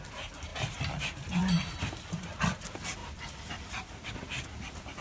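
A dog panting, about three quick breaths a second, with a brief high squeak about one and a half seconds in.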